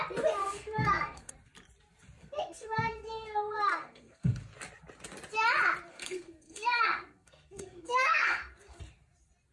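A young child's high-pitched voice in five or so short phrases with brief pauses between them, the words unclear.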